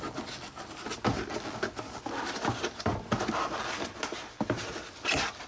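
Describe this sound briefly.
A cardboard box being handled and opened: irregular scraping and rustling of cardboard with scattered sharp knocks and clicks.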